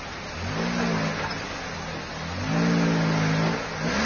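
Suzuki Jimny Katana off-roader's engine revving in three surges under load as it crawls up a rocky stream bed: a short one about a second in, a longer one around three seconds, and another starting near the end. Beneath it runs the steady rush of the stream.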